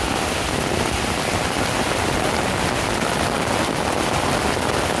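Rain falling steadily on a paved road, a constant hiss that grows a little louder toward the end.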